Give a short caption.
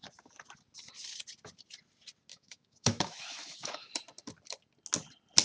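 Trading cards and their packaging being handled and torn open by hand.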